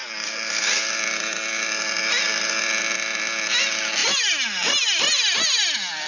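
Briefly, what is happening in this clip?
Small nitro (glow-fuel) two-stroke engine of an RC drag car idling, with sharp throttle blips that rise and drop straight back.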